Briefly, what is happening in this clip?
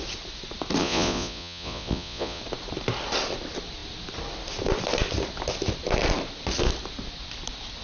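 Clear cellophane and plastic gift wrapping crinkling and rustling in irregular short bursts as it is handled, over a steady low hiss.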